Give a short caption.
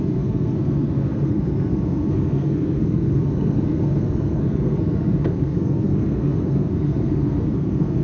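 Steady in-flight cabin drone of a Boeing 757-232 during descent: engine and airflow noise, heard from a window seat over the wing.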